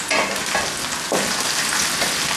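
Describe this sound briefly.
Sliced onions sizzling in hot mustard oil in a metal karahi, stirred with a wooden spatula.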